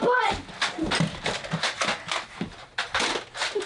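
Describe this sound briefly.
Toy Nerf blasters firing, a run of sharp clicks and pops spread through the whole stretch, mixed with wordless voices shouting and laughing.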